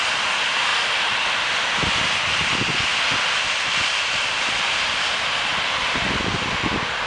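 SJ electric locomotive and its passenger coaches passing at speed, a loud steady rush of wheel and air noise. Low, uneven rumbles come through about one and a half seconds in and again near the end.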